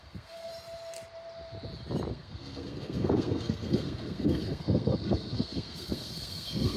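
A Nottingham Express Transit tram approaching and growing steadily louder, a rumble with irregular clunks as its wheels run over the points and rail joints, over a steady high whine.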